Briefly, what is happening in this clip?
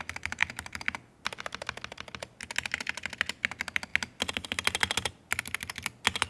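Typing on a Wooting 60HE keyboard, with magnetic Hall-effect linear switches under PBT double-shot keycaps in a plastic case: fast runs of keystroke clacks broken by a few short pauses.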